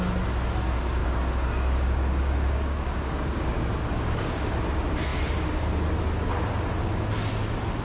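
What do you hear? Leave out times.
Roadside city traffic with heavy diesel trucks and buses, a steady low engine rumble throughout.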